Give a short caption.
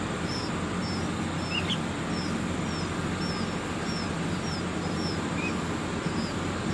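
Outdoor insect chorus.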